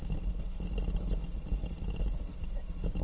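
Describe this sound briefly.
Hummer H3 driving along a wet gravel road.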